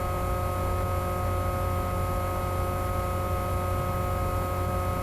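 Steady electrical hum and buzz in the recording, mains-type interference picked up by the microphone setup, holding a few fixed tones without change.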